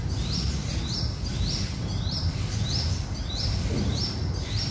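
A bird repeating one short, high, rising chirp about every half second, over a steady low background rumble.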